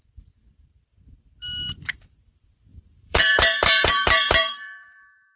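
A shot-timer beep, then about a second and a half later six rapid pistol shots, about four a second, from a Smith & Wesson M&P 2.0 Metal fitted with a DPM multi-spring recoil reduction system. Steel targets ring with the hits and fade out about half a second after the last shot.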